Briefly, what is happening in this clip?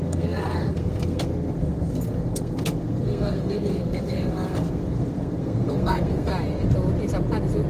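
Car driving at road speed, heard from inside the cabin: a steady low rumble of engine and tyre noise. A few short chirping sounds and light clicks come and go over it.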